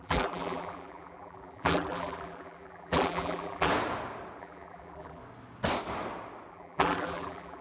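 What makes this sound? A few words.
gunshot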